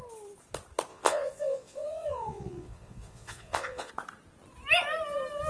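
High-pitched wordless vocalizing during rough play: short calls that slide down in pitch, then one longer held call about five seconds in, with several sharp smacks in between.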